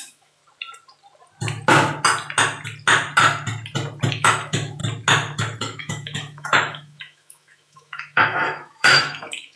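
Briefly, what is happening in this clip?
Chicken pieces shallow-frying in hot oil in a non-stick frying pan: a steady crackling sizzle.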